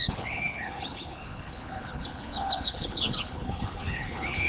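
Birds chirping in quick runs of short high notes over a low murmur of a crowd's distant voices, with one sharp knock about a third of a second in.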